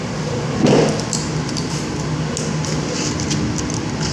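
Kitchen handling noises: one sharp knock about a second in, then a few light clicks and taps over a steady background hiss.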